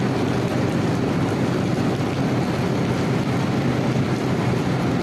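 Heavy rain pouring down, a loud and steady even hiss.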